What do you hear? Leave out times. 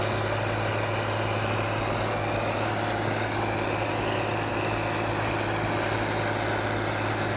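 Volvo L70E wheel loader with a front-mounted Øveraasen snowblower running steadily, blowing snow up through its chute into a truck. There is a steady low engine hum under a constant rush of machinery and thrown snow.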